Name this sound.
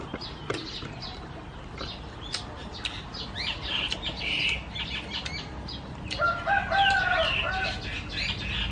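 rooster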